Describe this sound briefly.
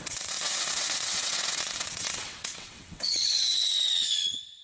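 Brightstar consumer fireworks firing.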